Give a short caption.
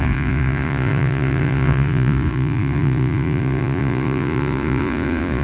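Mini jet boat's engine running hard at a steady speed under way, with rushing water and wind noise over it.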